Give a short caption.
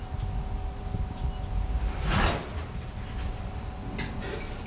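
Railway freight wagons rolling slowly past on the track: a low rumble over a steady hum.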